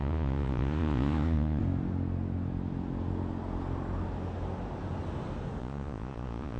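Road traffic: a motor vehicle's engine hum passes close by, loudest about a second in and then easing off, with a steady low engine drone underneath.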